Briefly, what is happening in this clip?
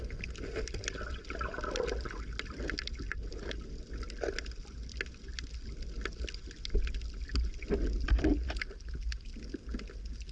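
Water moving and sloshing around a submerged camera, muffled as heard underwater, with many scattered faint clicks and crackles.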